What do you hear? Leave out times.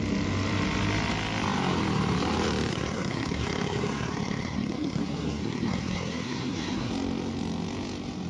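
Small engines of dirt-track racing go-karts running at race speed, the engine note rising and falling as karts pass and pull away several times.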